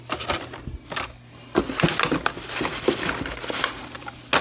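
Blister-packed Hot Wheels cars on cardboard backing cards being handled and shuffled in a box: rustling and crinkling of plastic and card, with a cluster of sharper clacks about two seconds in and two more single clacks near the end.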